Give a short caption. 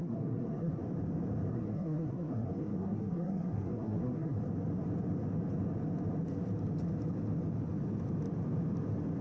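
Steady cabin noise of an Airbus A319-111 in high-altitude flight, heard from a window seat by the wing: the constant drone of its CFM56-5B turbofan engines and the airflow over the fuselage, mostly low-pitched and unchanging.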